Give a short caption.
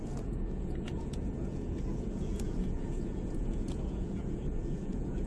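Steady low rumble inside the cabin of an Airbus A310 airliner taxiing, its engines at low thrust.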